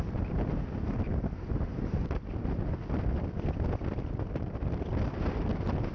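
Wind buffeting the microphone of a camera on a moving Honda PCX 125 scooter: a dense, steady low rumble that flutters irregularly, covering the engine and road noise beneath.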